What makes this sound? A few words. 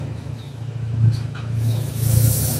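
paintbrush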